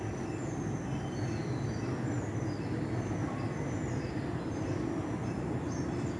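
Steady low outdoor rumble with small birds chirping briefly now and then.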